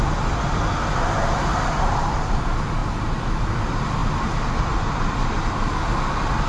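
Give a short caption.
Steady road and engine noise of a car driving on a multi-lane road, heard from inside the cabin. It swells a few times as the car goes along and traffic passes.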